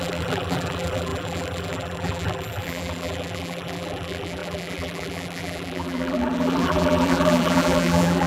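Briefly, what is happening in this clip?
BTS Skytrain electric train with a steady running hum, mixed with road traffic noise.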